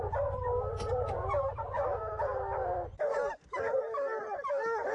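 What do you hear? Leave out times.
Several bear hounds bawling and howling together in a dog box, waiting to be turned loose on a track.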